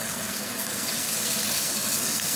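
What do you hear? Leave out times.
Trout fillet sizzling skin side down in hot fat in a cast-iron skillet, a loud, steady hiss.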